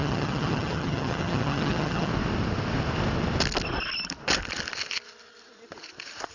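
A firework motor strapped to a model glider burns with a loud, rough rushing hiss for about four and a half seconds, heard from the onboard camera. It ends in a few sharp cracks, then only a quieter wind rush with light clicks as the glider flies on.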